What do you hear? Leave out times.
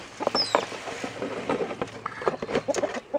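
Hens clucking as they crowd a feeder, with short irregular calls and scratches.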